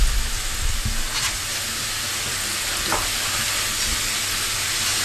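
Chopped onion, garlic, green chillies and ginger sizzling in hot desi ghee in a frying pan, stirred with a wooden spatula, with some low knocking and scraping in the first second or so and a steady sizzle after. The onions are being browned for a tadka.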